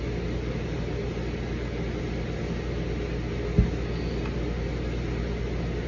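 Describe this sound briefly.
Steady low background hum of room noise.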